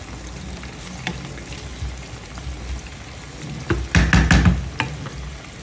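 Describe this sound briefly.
Chunks of meat and diced onion sizzling in a nonstick frying pan while a wooden spatula stirs and scrapes them, with scattered knocks of the spatula against the pan.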